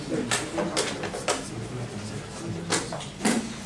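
Lecture-hall noise from a class settling down: scattered short knocks and clicks over a faint murmur of voices, the loudest knock about three and a half seconds in.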